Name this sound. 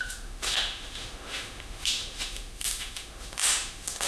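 latex gloves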